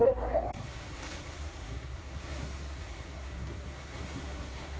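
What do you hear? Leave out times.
Land Rover Discovery driving through deep mud and water, its engine running low under the slosh and splash of the tyres churning through the flooded rut, with wind noise on the microphone.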